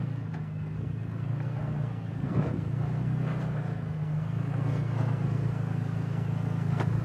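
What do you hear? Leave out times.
A 2016 Toyota Tacoma's engine drones steadily at low revs as the truck crawls over a rough, rocky off-road trail. Scattered knocks and clunks come through as it rolls over rocks.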